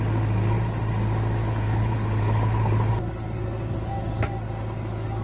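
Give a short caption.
Diesel engines of a Mahindra tractor and a JCB 3DX backhoe loader running side by side.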